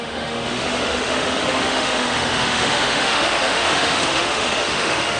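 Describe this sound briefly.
Vishal 435 combine harvester running while it cuts and threshes wheat: a steady drone of diesel engine and threshing machinery.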